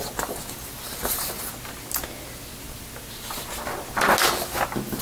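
Sheets of printer paper being handled and shuffled: a few soft rustles, then a louder rustle about three and a half seconds in as the pages are moved.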